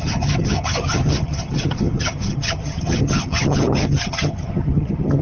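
Hand hacksaw cutting through a thick 120 mm power cable clamped in a stand, in quick, even back-and-forth strokes that stop about a second before the end. The cutting is slow going through a cable this size.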